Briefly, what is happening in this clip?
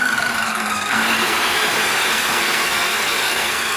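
Cat Power 1200 corded circular saw running unloaded with a steady high whine, test-run after a repair of its motor's brush cover.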